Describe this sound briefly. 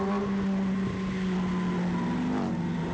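Polaris Slingshot's engine running under load.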